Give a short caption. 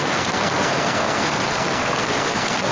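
Heavy rain falling steadily, an even hiss without distinct drops or thunder.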